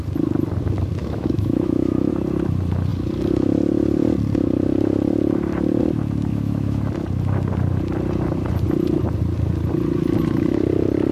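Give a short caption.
Yamaha XTZ125's single-cylinder four-stroke engine running under way on a rough dirt trail.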